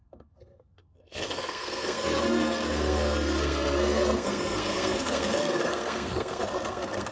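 Cordless drill running continuously for about seven seconds, starting about a second in, fastening a solar panel's mounting bracket to the roof with metal screws.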